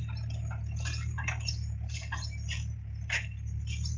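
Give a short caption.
Mahindra 575 tractor's four-cylinder diesel engine running as a steady low drone while pulling a loaded trailer.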